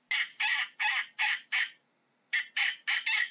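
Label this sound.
falcon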